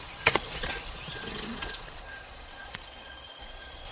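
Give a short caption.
Steady high-pitched insect drone with a few sharp clicks.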